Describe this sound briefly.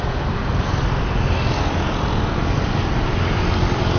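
Road traffic: motorbikes and cars running past on a wide city road.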